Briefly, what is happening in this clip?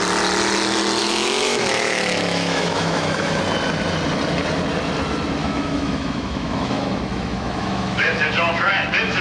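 Engine of a vintage-class dirt-track race car lapping the oval, its note falling and climbing again as it goes round.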